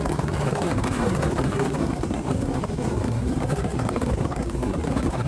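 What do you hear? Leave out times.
Helicopter in flight heard from inside the cabin: a steady, loud low drone of engine and rotor with a rush of wind noise on the microphone.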